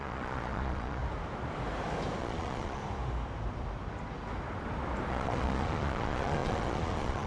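Steady city street traffic noise, a continuous rumble and hiss that fades in at the start.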